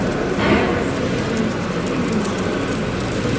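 Steady hubbub of a crowd, with faint indistinct voices and one voice a little clearer about half a second in.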